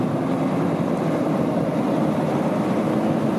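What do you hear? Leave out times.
Diesel engine of a Volvo VNM day cab tractor running as the truck drives around.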